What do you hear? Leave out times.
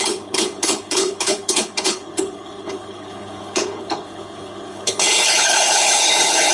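A run of sharp metal clicks and knocks as the sharpening machine's support bar is set higher and the cleaver in its jig is repositioned.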